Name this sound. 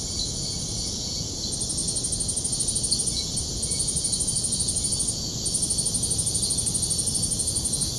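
insect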